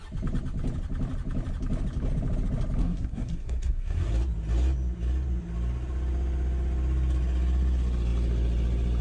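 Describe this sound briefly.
Freshly rebuilt Mitsubishi 4D55T 2.3-litre four-cylinder turbo-diesel pulling the vehicle along the road, heard from inside the cabin.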